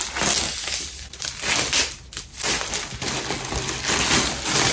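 Clear plastic shrink-wrap being peeled off a laptop box and crumpled in the hand, crinkling, with a sharp snap at the start and another about two seconds in.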